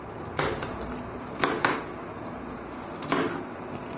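Kitchen knife slicing a bitter gourd into thin rings on a plastic cutting board: about half a dozen sharp taps of the blade through the gourd onto the board, at an uneven pace.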